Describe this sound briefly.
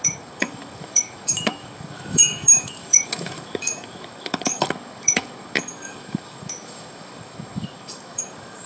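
Wind chime of metal tubes hung with seashell pieces and a glass ball, swaying and tinkling with many irregular strikes.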